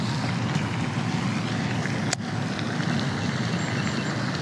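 Wind blowing across the microphone, a steady low rushing noise, with one brief click about halfway through.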